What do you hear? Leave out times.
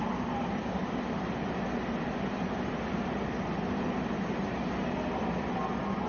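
A Seoul Line 4 subway train standing at the platform gives off a steady hum and a constant running-equipment noise, with no wheel or motor rise.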